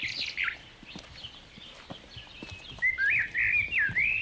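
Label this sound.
songbird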